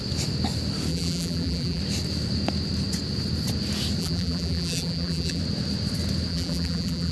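Steady, high single-pitched insect drone, with a few faint clicks and scrapes of a hand and stick working the soil and dry leaves.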